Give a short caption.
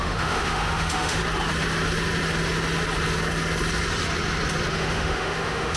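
Roadside traffic: vehicle engines running, with a steady low hum and a few sharp clicks.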